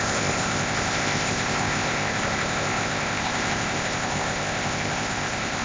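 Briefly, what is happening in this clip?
Band sawmill running steadily, its blade sawing through a giant teak log.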